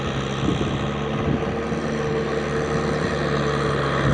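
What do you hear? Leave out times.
Kubota M6040SU tractor's four-cylinder diesel engine running under load while its rotary tiller churns a flooded rice paddy.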